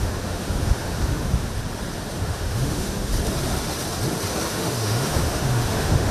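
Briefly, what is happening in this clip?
Strong wind buffeting the microphone over breaking surf and choppy waves. A boat's outboard motor runs faintly underneath.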